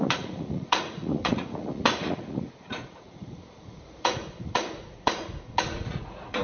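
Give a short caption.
Hammer blows on the steel of a Krone BiG Pack 4x4 baler's chamber while its repaired ram is being fitted back in. About a dozen sharp metallic strikes come at uneven intervals, some in quick pairs.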